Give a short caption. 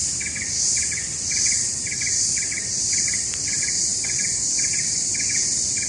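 Loud daytime insect chorus: a shrill, pulsing high buzz.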